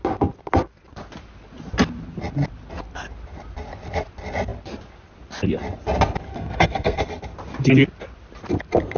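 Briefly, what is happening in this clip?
A bevel-edged chisel paring the angled shoulder of a hardwood door rail by hand: a run of short, irregular scraping cuts into the wood.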